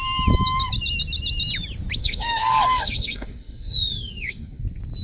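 Loud human whistling, several whistles at once, of the kind pigeon fanciers use on their flying pigeons. A warbling held whistle gives way to a quick trill about one and a half seconds in, then long falling whistles.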